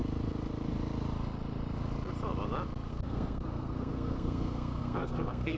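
Husqvarna 701 Supermoto's single-cylinder four-stroke engine running at a steady cruising speed, heard on board from the rider's helmet camera.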